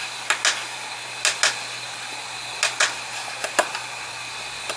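Small plastic push buttons on a rear-view-mirror dash cam clicking as they are pressed, in three quick double clicks about a second apart, then a few fainter clicks.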